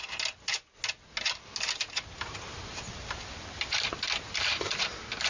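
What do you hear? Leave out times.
Small metallic clicks, taps and rustles of hands fastening wire ends onto the threaded terminal posts of a 12-volt marine battery, in irregular bursts.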